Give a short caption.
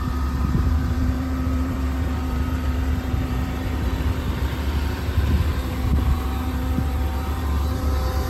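Ford F-550's 7.3-litre gas V8 idling steadily, a low rumble with a constant hum over it.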